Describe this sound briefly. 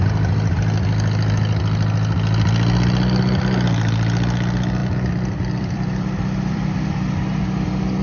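Ford 2000 tractor engine running steadily just after starting.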